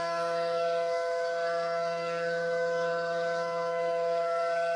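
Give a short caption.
ACA Allertor 125 rotating civil defence siren sounding the steady Alert tone.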